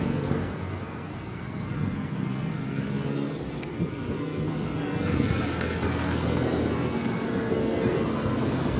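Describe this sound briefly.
Road traffic close by.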